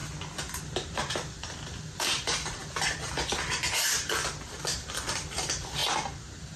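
Small cardboard candle box being handled and opened by hand: scattered rustles, scrapes and light taps of paperboard, with a few sharper clicks, the loudest about a third and two thirds of the way through.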